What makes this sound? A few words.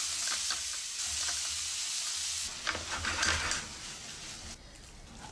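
frying pan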